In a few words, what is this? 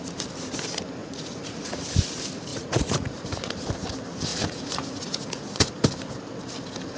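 paper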